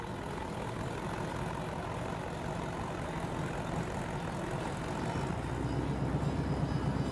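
Classic American cars creeping past at walking pace with their engines idling and a low exhaust rumble. About five seconds in, a deeper, pulsing exhaust rumble grows louder as the next car draws near.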